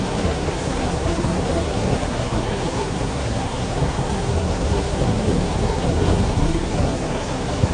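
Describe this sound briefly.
Heavy rain drumming on a car roof.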